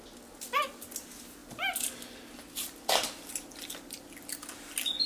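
Capuchin monkey giving two short, squeaky chirps about a second apart, each rising then falling in pitch. A sharp crunch or knock follows about three seconds in, with small clicks of biting and chewing.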